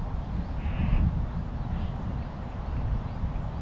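Wind buffeting the microphone in an uneven, low rumble, with a bird giving one short call about a second in.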